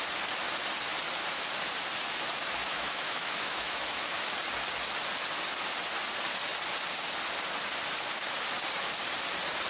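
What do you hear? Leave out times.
Rain pouring steadily onto wet grass, soil and broad plant leaves: an even, unbroken hiss with no letup.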